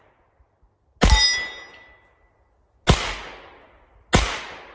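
Three revolver shots from a Colt Model 1894 in .38 Long Colt, fired double action one to two seconds apart, each trailing off in a short echo. The first is followed by a brief metallic ring.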